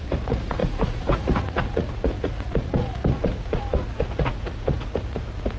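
Ponies' hooves clip-clopping on hard ground as they walk round a pony-ride track: a quick, uneven run of knocks, about three or four a second, dying away near the end.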